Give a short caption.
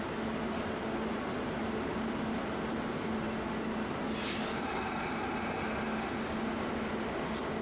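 Kintetsu two-car electric local train pulling out of the station.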